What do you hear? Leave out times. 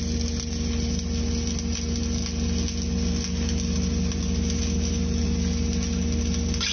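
Mechanized orbital pipe-welding carriage arc-welding a pipeline joint: a steady low hum with a constant crackle of the welding arc.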